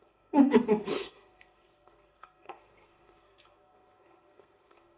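A short vocal sound from a man, about half a second in and lasting under a second, over a faint steady hum; a couple of faint clicks follow around two and a half seconds in.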